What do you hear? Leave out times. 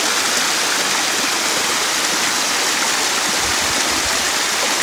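Narrow hillside waterfall splashing down a rocky gully into a shallow stream: a steady, even rushing murmur.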